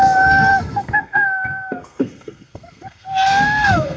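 A person's long, high-pitched calls, two held notes of about a second each and a third near the end that dips in pitch, sounded at dolphins swimming beside the boat.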